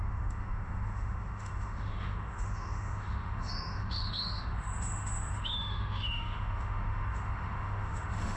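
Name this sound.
songbird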